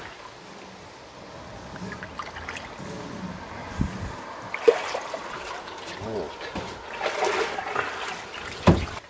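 River water sloshing and trickling around a person wading waist-deep alongside a boat, with a few short knocks.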